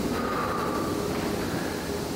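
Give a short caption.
A man breathing hard under exertion.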